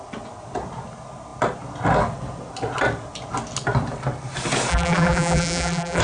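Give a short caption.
Plastic K'nex pieces clicking, knocking and rattling on a wooden tabletop as they are handled and fitted together.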